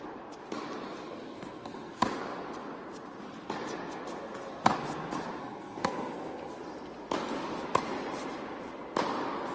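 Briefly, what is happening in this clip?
Tennis rally on an indoor hard court: the ball is struck back and forth by rackets.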